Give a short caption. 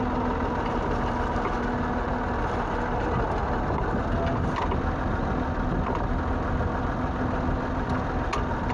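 1968 Massey Ferguson 135's 2.5-litre three-cylinder diesel engine running steadily, with scattered sharp knocks and clanks.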